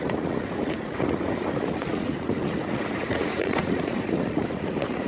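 Ocean surf washing and breaking against a rock jetty, with wind buffeting the microphone. A few short sharper bursts stand out, the loudest about three and a half seconds in.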